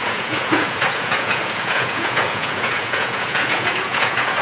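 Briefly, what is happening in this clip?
Aluminium pot of crabs, fish and clams at a rolling boil on a portable gas stove: steady bubbling and hissing.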